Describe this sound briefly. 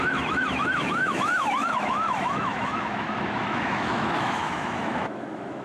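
Emergency vehicle sirens.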